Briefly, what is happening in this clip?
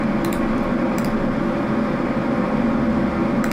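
A computer mouse clicking, about five short sparse clicks, over a faint steady room hum.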